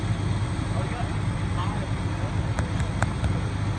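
Fire engine's diesel engine idling, a steady low drone, with a few light clicks about three seconds in.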